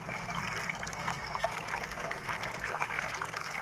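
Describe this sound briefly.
Shallow stream running and splashing over rocks: a steady rush of water with fine bubbling crackle.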